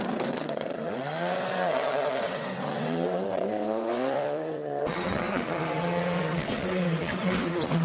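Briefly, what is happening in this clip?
Ford Fiesta rally cars at speed on a closed stage. The engines rev up and down several times through gear changes and lifts, over tyre hiss from the wet road.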